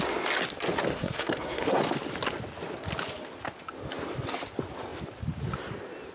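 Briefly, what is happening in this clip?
Footsteps through dry scrub brush.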